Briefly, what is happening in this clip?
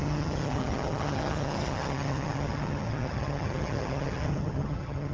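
Steady wind rumble buffeting the microphone of a camera on a moving bicycle, mixed with the noise of highway traffic going by.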